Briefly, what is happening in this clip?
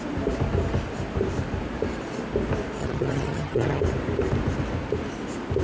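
Marker pen writing on a whiteboard: irregular short squeaks and scratches as each stroke is drawn.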